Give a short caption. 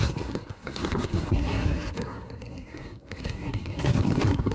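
Rustling and crinkling of a rice sack and the grains inside it being handled, in four bouts with short lulls between.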